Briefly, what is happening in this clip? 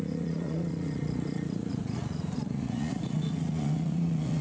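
Road traffic on a steep uphill road: motorcycle and car engines running as they pass, a steady engine drone throughout.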